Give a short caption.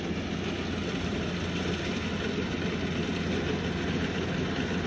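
Kubota combine harvester running steadily: a low diesel engine drone with a dense mechanical clatter over it.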